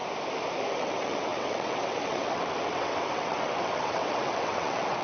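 River water rushing steadily over and around many stones in a fast, rocky stretch.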